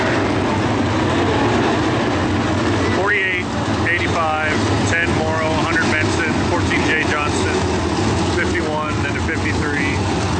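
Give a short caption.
Field of winged dirt-track sprint cars racing around the oval, their V8 engines running at full throttle in a dense, steady drone.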